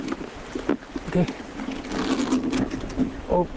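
A gill net being hauled by hand over the side of a small boat on a fast river: water sloshing against the boat under a steady low rumble, with a few short knocks about half a second, one second and a second in.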